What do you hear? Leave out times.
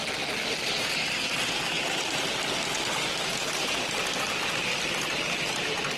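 Model trains running on a layout: a steady whir of small electric motors and wheels on track.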